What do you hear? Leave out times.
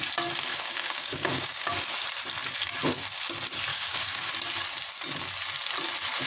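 Cauliflower florets sizzling steadily as they fry in hot oil in a kadhai, with the scrape and knock of a metal spatula stirring them now and then.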